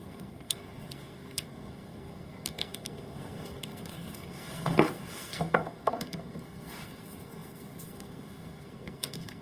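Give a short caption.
Small clicks and rattles of hands fitting a carbon brush and its spring back into the plastic brush holder of an electric chainsaw motor, ending with a screwdriver on the holder's screw.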